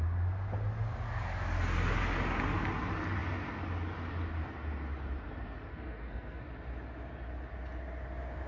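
Low drone of an approaching DD51 twin-engine diesel-hydraulic locomotive, still far off, mixed with a car passing close on the road, its tyre noise swelling about one and a half seconds in and fading.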